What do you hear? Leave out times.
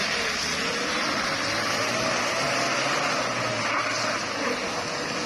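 Mitsubishi L300 pickup's engine running hard under load as it strains up a slippery mud climb, its pitch wavering up and down.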